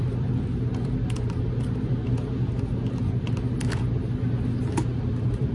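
Steady low background hum, with faint scattered clicks of hands winding a wind-up butterfly's twisted rubber band, and a sharper click near the end.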